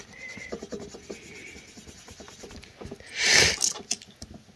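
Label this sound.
marker pen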